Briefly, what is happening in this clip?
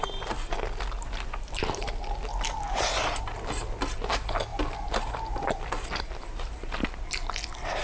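Close-miked eating: a person chewing and biting snail curry with rice, with wet mouth noises and many short sharp clicks.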